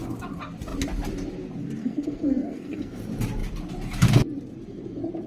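Domestic pigeons cooing in a loft, low wavering coos going on throughout, with handling rustle and one brief loud rustle about three-quarters of the way through.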